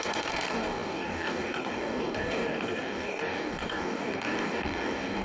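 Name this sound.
gunfire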